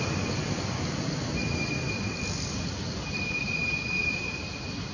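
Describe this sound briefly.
Steady outdoor background noise with a low rumble.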